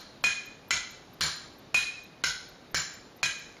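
A stick tapping mugs in a steady beat of about two strokes a second, each stroke ringing briefly, with three different pitches cycling round. This is the right-hand part of a five-against-four polyrhythm played alone: four beats cycled over three sounds.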